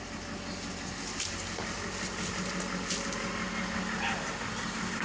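Pickup truck engine running steadily at low speed, with a few short clicks over it.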